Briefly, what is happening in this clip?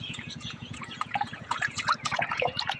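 Shallow water splashing and sloshing in quick, irregular spurts around a plastic bottle fish trap jerking about in the water, the sign of fish trapped inside thrashing.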